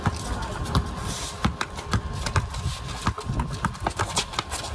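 Basketball bouncing on concrete as players dribble and move, irregular sharp bounces about two a second.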